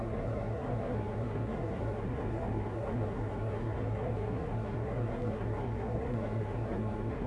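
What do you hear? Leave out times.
Train running noise: a loud, steady low drone with a fast pulse underneath.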